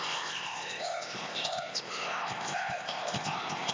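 Live basketball game sound on a hardwood court: repeated short sneaker squeaks and the thud of the ball bouncing, over steady arena crowd noise.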